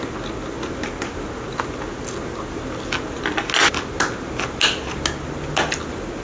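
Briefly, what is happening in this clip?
A wooden spoon and chopsticks knocking and clinking against a glass bowl while rice is mixed and eaten. The knocks are scattered.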